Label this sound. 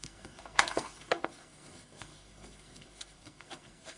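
cloth wiping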